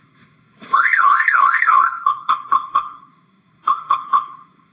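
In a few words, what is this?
car alarm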